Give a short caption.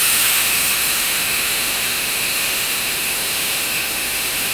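Sagmit M120 rear hub freewheeling as the spinning wheel coasts. The freehub pawls give a fast, loud, continuous ratcheting buzz that slowly drops in pitch and fades as the wheel slows. The freehub body has just been cleaned and reassembled after two years of neglect.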